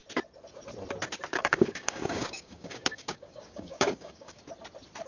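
Wooden plank knocking and clattering against a small metal bench vise and the steel workbench top: a quick run of sharp knocks at the start, a busier clatter a second or two in, then single knocks.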